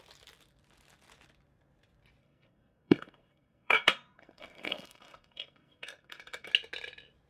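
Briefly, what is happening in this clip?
Opening a sealed Funko Soda can and handling what is inside.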